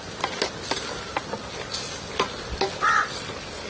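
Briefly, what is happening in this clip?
Metal ladle stirring chicken curry in a metal pot over a wood fire, with sharp clicks and scrapes against the pot over a faint steady sizzle.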